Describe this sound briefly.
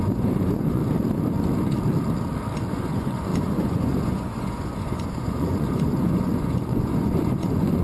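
Wind buffeting the microphone of a handlebar-mounted GoPro on a moving bicycle.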